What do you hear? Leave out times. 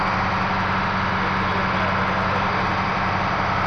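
Small passenger boat's engine running steadily under way, a low even hum heard from on board over the rush of water and air.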